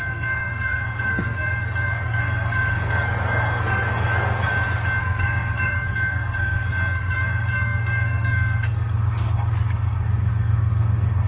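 Railroad grade-crossing bell ringing steadily as the crossing gates lower, falling silent about eight and a half seconds in. Under it runs a steady low rumble.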